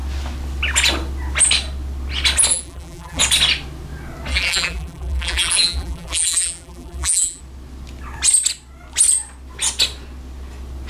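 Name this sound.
squeaky toy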